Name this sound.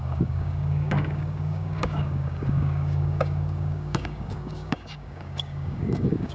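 car engine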